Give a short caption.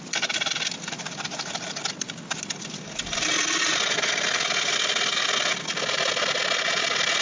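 Hand-sanding the carved eyelet of a beech bowl with a small strip of sandpaper: long spells of scratchy rubbing with short pauses between.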